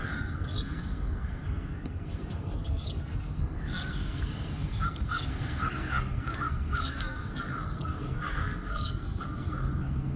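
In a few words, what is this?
bird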